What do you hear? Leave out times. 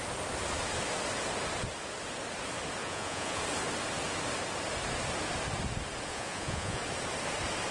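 Surf breaking and washing over a rocky shore, a steady rush of water noise with some wind on the microphone. The sound changes abruptly several times, and after the midpoint it becomes a brighter, steadier rush of water.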